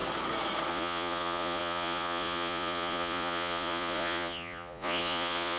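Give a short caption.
Electric food processor motor running steadily as it purees bananas into a thick mixture.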